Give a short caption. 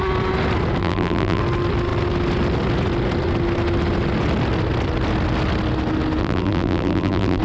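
Road-racing motorcycle engine at high revs, heard onboard at speed with heavy wind rush.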